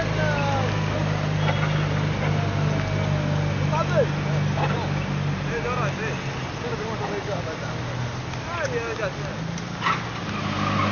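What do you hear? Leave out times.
SUV engine running at steady revs as the vehicle is driven balanced on two wheels.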